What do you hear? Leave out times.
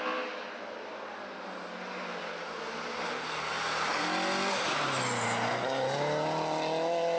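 Rally car engines revving hard on an icy stage. The note climbs, drops with each gear change or lift of the throttle, and climbs again, swelling as a car comes close.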